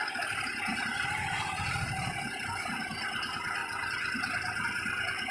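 New Holland 5620 tractor's 65 HP common-rail diesel engine running steadily as the tractor drives along, with a dense, rapid pulsing and a mechanical rattle.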